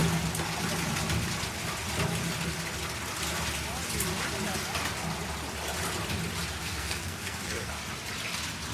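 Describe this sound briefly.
Water splashing and draining in a hatchery truck's stainless steel fish tank as a load of rainbow trout is flushed out through the release pipe, the fish thrashing in the falling water.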